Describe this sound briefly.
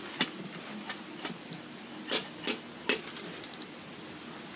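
Sharp plastic clacks of miniature toy trash bins being grabbed, lifted and set down with a toy grabber arm, with faint rustling between.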